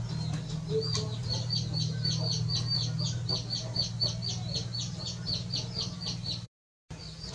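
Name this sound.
water splashing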